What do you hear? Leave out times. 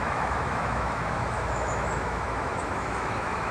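Steady outdoor background hiss with a few faint, short, high-pitched bird chirps.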